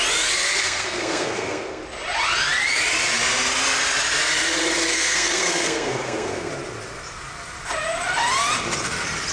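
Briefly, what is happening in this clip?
HPI Savage SS radio-controlled monster truck's nitro engine revving up and down over and over in rising and falling whines as it is driven.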